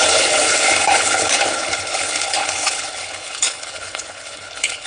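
Dal and its liquid poured from a container into a metal pot of water, a splashing pour that tails off over a few seconds, with a few light clicks.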